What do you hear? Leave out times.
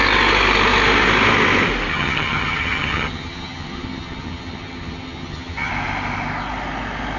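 A Terex TLB 740S backhoe loader's diesel engine running under load as it dumps soil and pushes dirt with its front bucket. The engine note swells and drops.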